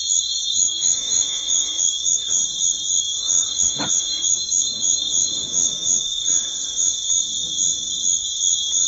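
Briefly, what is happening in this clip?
Recorded chorus of tens of thousands of stridulating insects in the Congo rainforest, played back over loudspeakers.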